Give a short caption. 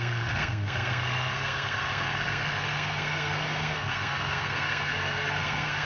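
Micro sprint car engine running hard at racing speed, heard from the open cockpit, its pitch rising and falling as the throttle is worked through the turns.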